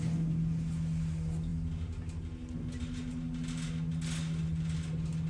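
Elevator car starting off and riding up between floors, heard inside the car: a steady hum that comes in abruptly at the start, with a low rumble and scattered bursts of hiss and rattle.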